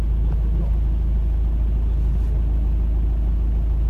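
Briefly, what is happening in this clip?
Car engine and road rumble heard from inside the cabin in slow traffic: a steady low drone with an even engine hum.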